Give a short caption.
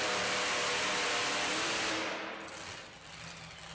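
Supercharged engine of a two-wheel-drive pulling truck running flat out under load.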